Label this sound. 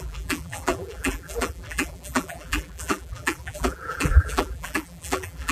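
wall clock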